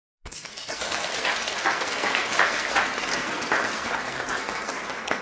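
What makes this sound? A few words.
applause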